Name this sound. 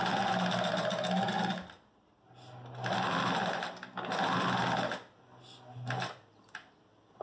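sewing machine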